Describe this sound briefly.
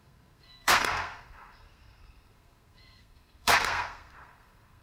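Taurus TX22 Competition pistol firing Wolf Match Target .22LR.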